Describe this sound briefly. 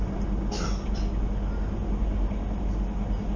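Moving passenger train heard from inside the carriage.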